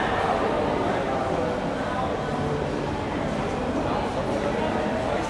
Hoog-Catharijne CS en Leidseveer, Utrecht, Niederlande - entrance "hello city"
the entrance of the shopping mall build in the 1970ies from the main station, recorded next to a plant
Utrecht, The Netherlands, 7 May 2012, 14:30